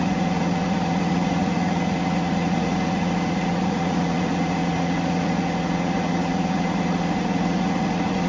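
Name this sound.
washing machine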